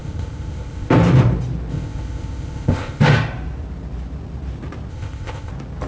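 Camping gear being set down and stacked: two loud knocks about two seconds apart, the second the sharper and loudest, with a few lighter clicks and knocks around them.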